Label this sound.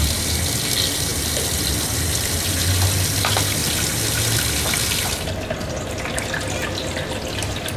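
water tap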